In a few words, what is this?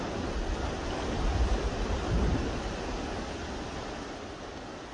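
ocean waves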